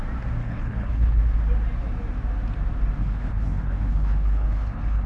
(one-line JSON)
{"title": "while windows are open, Maribor, Slovenia - riots", "date": "2012-11-26 18:03:00", "description": "people demonstrating and calling ”gotof je” to the mayor and city government, a lot of pyrotechnics were used at the time", "latitude": "46.56", "longitude": "15.65", "altitude": "285", "timezone": "Europe/Ljubljana"}